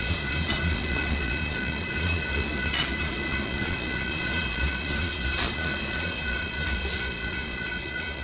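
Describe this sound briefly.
The last cars of a Union Pacific gravel train rolling past with some clickety-clack. A railroad crossing bell rings steadily over them.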